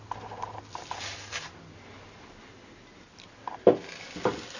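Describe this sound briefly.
Handheld rotary tool with a sanding drum running on the wooden box.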